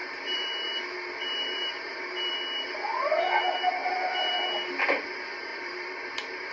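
A Lionel LionChief LIRR M7 model train's onboard sound system playing a run of five high beeps about a second apart, with a short rising tone partway through and a clunk just after the last beep.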